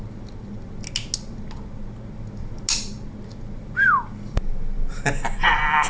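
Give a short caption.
Workshop handling sounds as parts and tools are worked on a moped.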